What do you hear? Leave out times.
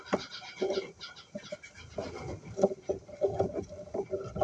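Cockatiels in a nest box: scratching and shuffling in wood shavings, mixed with short, low calls that come again and again.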